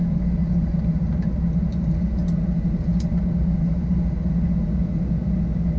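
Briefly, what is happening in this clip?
Steady low hum inside the cabin of a Boeing 737-800 standing still on the ground before takeoff, heard from a window seat behind the wing: engine and air-system noise, even in level throughout.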